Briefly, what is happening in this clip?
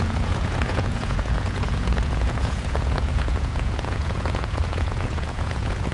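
Steady light rain falling, with scattered small drop ticks, over a low wind rumble on the microphone.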